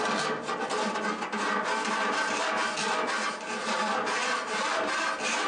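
Brush being worked up and down inside a rusty gas furnace heat exchanger, scraping in quick repeated strokes as it loosens rust and soot from the metal passages.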